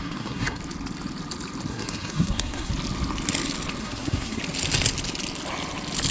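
A hooked small snook splashing at the surface several times as it is reeled up to the boat, over a steady low rumble.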